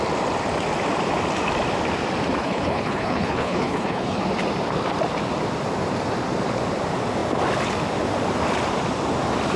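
Shallow, rocky stream rushing over stones in a steady, continuous rush of water.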